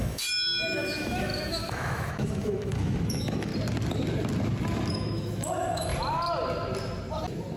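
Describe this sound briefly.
Basketball being dribbled and bounced on a gym floor amid players' shouts and chatter, echoing in a large indoor hall.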